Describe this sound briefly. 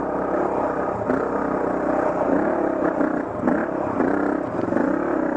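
Dirt bike engine running under way on a rough trail, its pitch rising and falling as the throttle is opened and closed.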